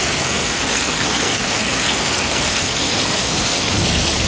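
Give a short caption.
Heavy rain pouring down steadily, an even dense hiss.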